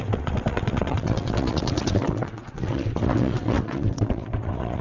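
Paintball markers firing fast strings of shots, a rapid crackle of many shots a second, with a brief lull about two and a half seconds in.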